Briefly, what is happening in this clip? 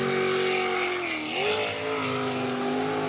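Racing jet sprint boat's V8 engine running hard at high revs.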